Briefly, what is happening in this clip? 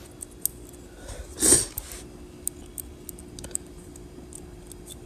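Scattered light clicks and ticks of a small folding metal can opener being handled and turned in the fingers.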